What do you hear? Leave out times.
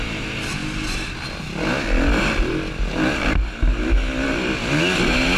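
Husqvarna TC250R motocross bike's engine revving up and down through the gears as it is ridden hard over a dirt track, with wind rumbling on the helmet-mounted microphone and frequent knocks from the bumps.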